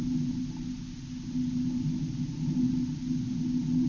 (GF) Resonant wind at the train tracks
Lom Geofón attached to unused train tracks at the Haapsalu railway station. Wind makes the metal resonate.
Recorded on a Tascam DR-100MKiii.